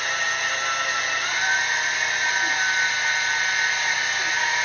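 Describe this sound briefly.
Meade LX200R telescope's drive motors whining steadily as the fork mount slews during sensor calibration.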